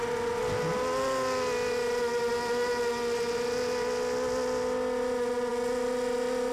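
Arris FPV250 mini-quad's electric motors and propellers whining steadily in flight, heard close from the onboard camera. The pitch wavers briefly about a second in, then holds level.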